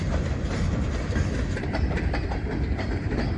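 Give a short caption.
Loaded stone-train freight cars rolling steadily past over a grade crossing: a continuous heavy rumble with wheels clicking over the rail joints.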